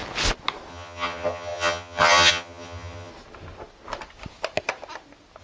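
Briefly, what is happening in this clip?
A few faint clicks and knocks.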